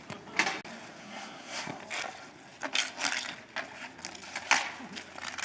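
Ball-hockey sticks knocking against the plastic ball and the asphalt during play: sharp, irregular clacks, several in quick succession around the middle.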